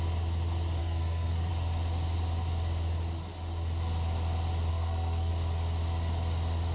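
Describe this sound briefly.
Jodel DR1050 light aircraft's Continental O-200 four-cylinder engine and propeller running steadily in cruise flight, a loud, even, low drone.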